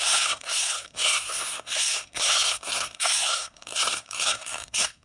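Airsoft high-capacity magazine being wound by its winding wheel, ratcheting in repeated short strokes about twice a second. The strokes stop just before the end.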